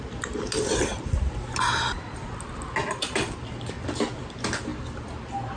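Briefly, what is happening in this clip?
Eating sounds: a metal spoon clinking and scraping in an earthenware pot of chicken soup, with chewing, heard as scattered quiet clicks and short rustles.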